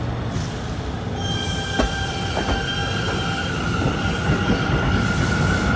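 R211 subway train passing close by, growing louder. About a second in, a steady high-pitched squeal sets in and holds, over the rumble of the cars and a few sharp clicks of wheels on the rails.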